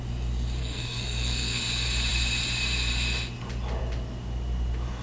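A long draw on a Horizon Tech Arctic sub-ohm tank: a steady hiss of air pulled through the tank's airflow while the coil fires, lasting about three seconds, then a softer breathy exhale of the vapor.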